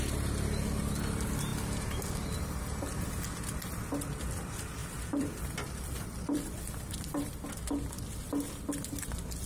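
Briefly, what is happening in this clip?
Ox-drawn bullock cart rolling along a paved road: a steady rattling rumble from the cart.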